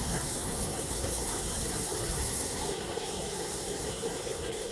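A parked private jet's engines running with a steady hiss and a low rumble.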